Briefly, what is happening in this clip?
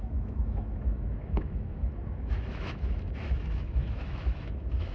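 Wind buffeting the microphone of a rider on a moving motorbike: a heavy, gusty rumble.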